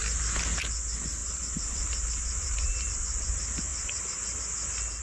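A steady, high-pitched insect chorus with a fast, even pulsing, and a single sharp click about half a second in; the sound cuts off abruptly near the end.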